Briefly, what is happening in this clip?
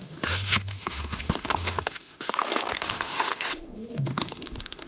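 Crinkling of a plastic instant-food packet, mixed with irregular sharp clicks as a spoon works in a pot.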